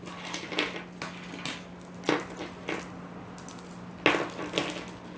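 A few light clicks and clinks of costume jewelry being handled, scattered about a second apart, over a faint steady hum.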